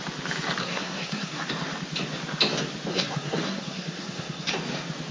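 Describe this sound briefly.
Scattered light clicks and knocks of hands working at the top of a caged plastic IBC tote, coming at uneven intervals.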